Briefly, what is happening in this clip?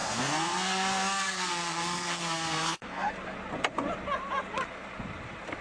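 Two-stroke chainsaw cutting a fallen log, its engine pitch sagging under load and rising again several times.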